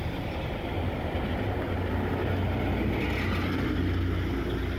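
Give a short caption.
Mercedes-Benz coach's diesel engine running with a steady low drone as the bus passes close and turns in.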